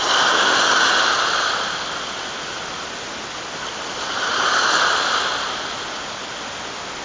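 Small waves washing in over shore rocks: two surges of rushing, foaming water about four seconds apart, with a steady hiss of surf between them.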